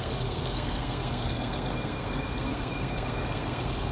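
Raw shrimp sizzling steadily in hot olive oil in a frying pan on high heat, with a faint steady high-pitched tone alongside.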